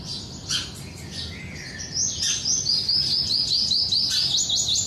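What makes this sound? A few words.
bird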